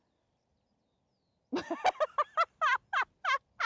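A gull's long call: a loud series of falling cries, about four a second, starting nearly two seconds in.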